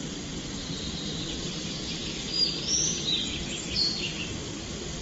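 A small bird giving a quick run of short, high chirps a little under halfway in, over a faint steady hiss of the woods.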